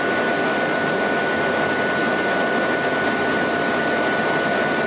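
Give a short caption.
Strecker paper sheeter running: a steady, loud mechanical noise with a constant high whine.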